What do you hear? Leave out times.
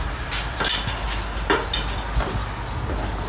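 Metal parts and tools clanking at a shop press as a motorcycle crankshaft and connecting rod are set up for pressing.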